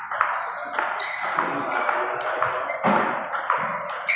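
Table tennis rally: the ball clicking off the paddles and bouncing on the table in quick alternation, about two hits a second.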